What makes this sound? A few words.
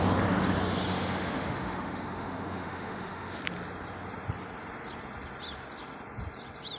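combine harvester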